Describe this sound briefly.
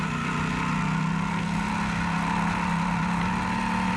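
Yamaha Super Ténéré's parallel-twin engine running at a steady cruise while riding. Its note dips briefly a few times and comes back up, over a steady rush of noise.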